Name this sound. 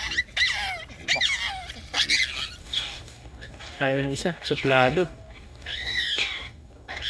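baboon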